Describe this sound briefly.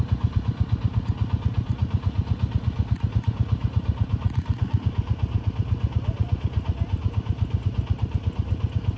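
An engine running steadily with a fast, even pulse.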